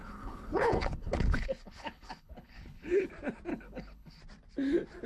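A dog barking and yelping in short bursts at close range, loudest about half a second in, with knocks and rustling as the phone is jostled.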